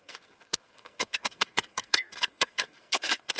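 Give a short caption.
Round-point steel shovel digging into dry, clumpy soil.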